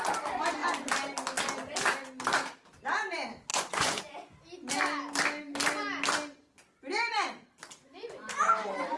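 Rhythmic hand clapping by a woman and a group of children, with voices singing along. There is a held sung note about five seconds in, and a voice swoops up and down about seven seconds in.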